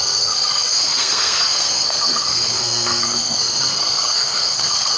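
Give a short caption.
Steady high-pitched chorus of forest insects such as crickets.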